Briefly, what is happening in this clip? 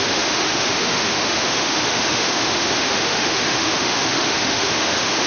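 Small waterfall cascading over rock ledges.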